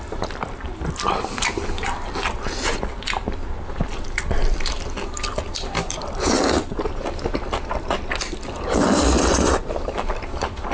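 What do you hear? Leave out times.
Close-miked eating of wide flat mianpi noodles.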